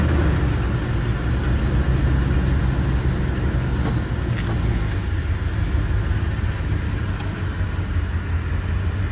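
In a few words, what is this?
engine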